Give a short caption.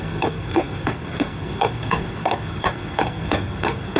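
Plastic etching tray knocking on the tabletop as it is rocked back and forth in ferric chloride etchant.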